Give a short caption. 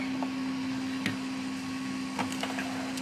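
Handling noise on a repair bench.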